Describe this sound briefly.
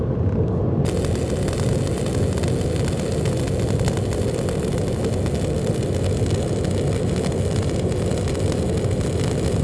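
Stick (SMAW) welding arc from an E6013 electrode at about 120 amps, crackling steadily as a bead is run down a butt joint.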